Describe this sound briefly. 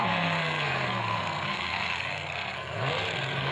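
Engines of several demolition derby cars revving up and down together, their pitch repeatedly rising and falling as the cars accelerate and back off.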